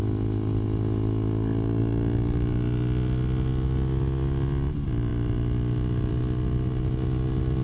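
2012 Honda CBR250R single-cylinder motorcycle engine running under way, its note rising slowly as the bike gathers speed. The note breaks briefly about halfway through and shifts slightly again near the end.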